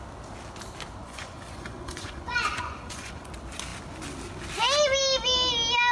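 A child's high-pitched voice, drawn out in long held and gliding tones, starts loudly near the end, over faint outdoor background with a brief voice in the middle.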